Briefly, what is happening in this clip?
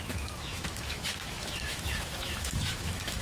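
Baby monkey eating soft fruit from a hand, with wet smacking and chewing clicks scattered throughout.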